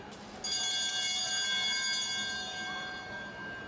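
A velodrome lap bell struck once just over half a second in, ringing out with several high tones that slowly fade over the next couple of seconds.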